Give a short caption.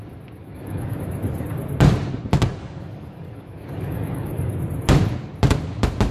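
Aerial firework shells bursting in a display.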